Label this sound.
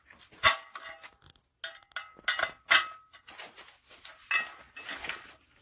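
chair casters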